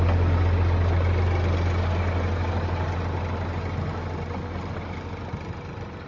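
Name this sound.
tractor engine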